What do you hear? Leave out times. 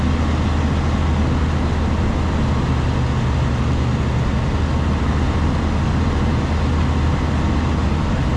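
Steady drone of the Zenith STOL CH 701's Rotax 912ULS flat-four engine and propeller, throttled back for the descent to landing, with a hiss of airflow over it.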